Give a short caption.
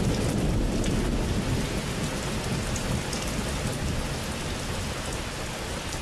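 Steady rain falling.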